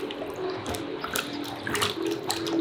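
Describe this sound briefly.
Hands washing tomatoes and cucumbers in a plastic bowl of water: water sloshing, splashing and dripping.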